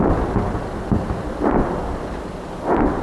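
Distant shelling: a series of about six deep booms at irregular intervals, each rumbling away, one sharper crack about a second in.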